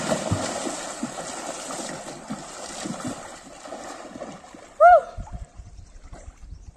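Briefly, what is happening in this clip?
Forest stream water running and splashing.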